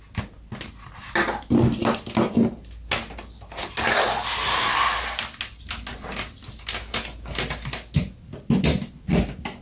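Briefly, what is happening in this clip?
Hand-handling noise of an LED light strip's plastic cables, connectors and packaging: irregular rustling, light knocks and clicks.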